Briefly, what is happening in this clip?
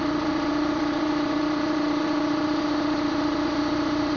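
Campbell Hausfeld belt-drive air compressor running steadily, its electric motor driving the pump through the belt with a strong, even hum. The pump pulley is wobbling on its shaft, and the owner cannot yet tell whether the shaft or the pulley is crooked.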